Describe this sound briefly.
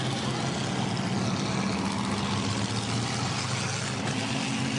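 A pack of hobby stock race cars going by at racing speed, several engines running at once at a steady level, their pitches shifting as the cars pass.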